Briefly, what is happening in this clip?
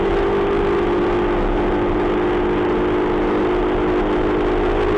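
40 hp Mercury outboard motor running at speed under steady throttle.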